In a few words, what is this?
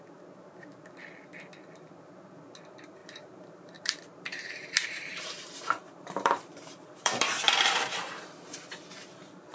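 fishing reel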